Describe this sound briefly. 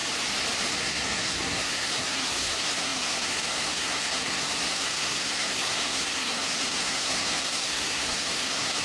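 Aasleagh Falls, a broad waterfall, pouring over a rock ledge into a churning pool: a loud, steady rush of falling water.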